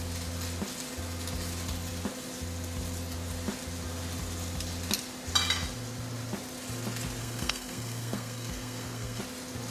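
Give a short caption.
Ribeye steak sizzling steadily in a hot pan, under a low steady hum. A few light clinks of metal utensils on a plate.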